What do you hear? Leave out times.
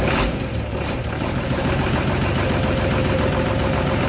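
Freshly semi-overhauled Isuzu 6BG1 inline-six diesel engine idling steadily.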